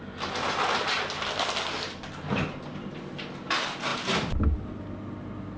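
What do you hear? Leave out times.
Kitchen handling noises over a steady low hum: rustling, clatter at the counter and a fridge door being opened.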